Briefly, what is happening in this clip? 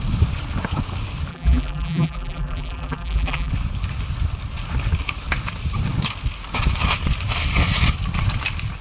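Mountain bike riding down a rocky, gravelly trail, heard through a helmet-mounted action camera: wind buffeting the microphone with a loud low rumble, and the tyres and bike clattering over stones.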